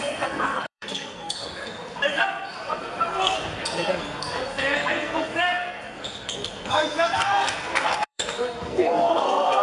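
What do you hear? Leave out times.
Basketball being dribbled and bounced on a hardwood court, with players' and spectators' voices echoing in a large sports hall. The sound drops out briefly several times at edits.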